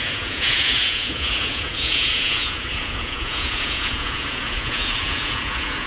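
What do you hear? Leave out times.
South African Railways Class 26 steam locomotive moving off slowly with its cylinder drain cocks open.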